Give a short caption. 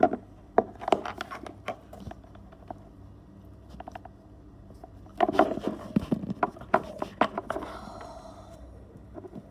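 Hands handling an electric fan's power cord and wiring close to the microphone: irregular clicks and scrapes in scattered clusters.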